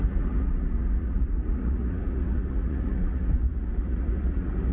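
Road noise heard inside a moving car's cabin: a steady low rumble of tyres and engine, with a faint steady hum.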